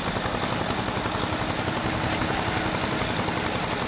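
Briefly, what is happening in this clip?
Kubota M6040 tractor's diesel engine running steadily under load as it works a flooded rice paddy on steel cage wheels.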